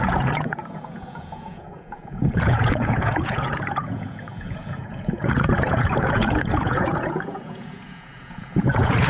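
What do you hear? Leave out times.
Scuba regulator exhaust bubbles heard underwater.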